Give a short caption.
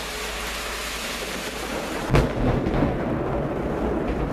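Steady hiss of heavy rain.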